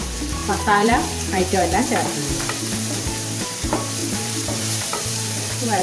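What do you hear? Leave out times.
Chopped onion, tomato and green chillies sizzling in hot oil in a nonstick frying pan while a wooden spatula stirs and scrapes them around, a steady frying hiss throughout.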